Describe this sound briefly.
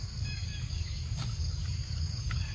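A steady, high-pitched chorus of insects over a low, even rumble, with short chirps now and then.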